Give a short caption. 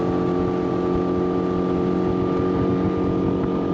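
Outboard motor of a small fishing boat running at low speed, its pitch sagging slightly.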